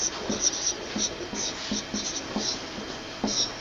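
Marker writing on a whiteboard: faint short strokes as figures are written out, with a brief pause about three seconds in.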